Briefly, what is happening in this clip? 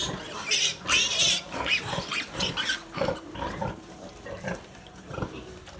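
Newborn piglets squealing and grunting as they jostle to nurse at the sow, in short irregular calls.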